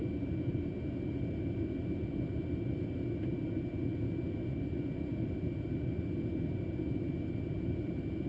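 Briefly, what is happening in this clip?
Steady cockpit noise in a Boeing 747-200 full-flight simulator in flight: a constant low rumble with a thin, steady high whine above it.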